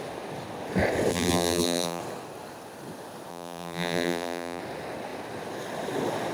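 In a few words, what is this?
ocean waves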